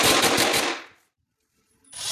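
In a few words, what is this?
power drill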